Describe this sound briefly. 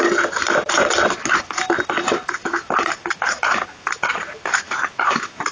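Metal spoon stirring dry powdered sugar and baking soda in a small stainless steel bowl: a quick, uneven run of gritty scrapes and clinks against the bowl.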